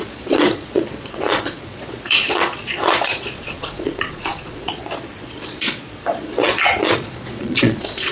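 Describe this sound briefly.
Close-up mukbang eating sounds: chewing and biting while tearing meat off the bone by hand, with irregular crunches and clicks, a few of them louder.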